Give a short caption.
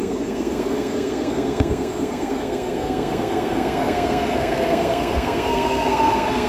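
SEPTA Market-Frankford Line subway-elevated train rolling into the station with a steady rumble that echoes off the concrete structure.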